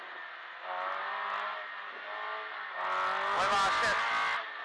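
Rally car engine heard from inside the cabin at full throttle, climbing in pitch as it accelerates, with a louder, harder pull about three seconds in.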